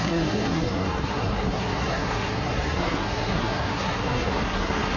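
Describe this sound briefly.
Suzuki RG Gamma two-stroke motorcycle being ridden.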